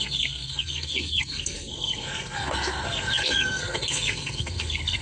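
A group of young KUB kampung chickens peeping constantly in short, high, falling chirps, with one louder, longer call about three seconds in.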